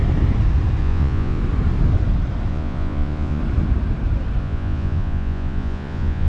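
Wind buffeting the camera microphone: a steady low rumble with a hiss above it.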